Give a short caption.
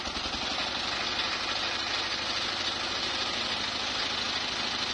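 Stationary single-cylinder diesel engine driving a homemade table circular saw, running with a fast, even firing beat.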